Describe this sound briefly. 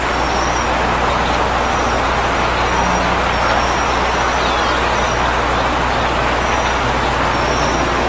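Outdoor nature ambience.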